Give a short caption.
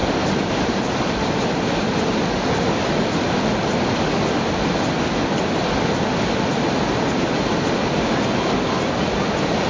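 Loud, steady rush of a tall waterfall, water falling a long way into the gorge below.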